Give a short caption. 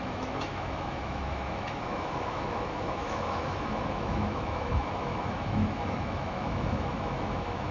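Syil X5 CNC milling machine running with a steady low mechanical hum and rumble.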